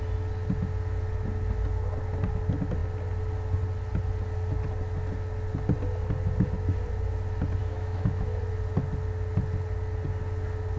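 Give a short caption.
Computer keyboard being typed on, a run of irregular key clicks. A loud steady low electrical hum with a fainter steady whine runs under them.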